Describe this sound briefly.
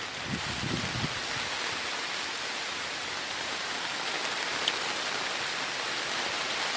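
Steady background hiss.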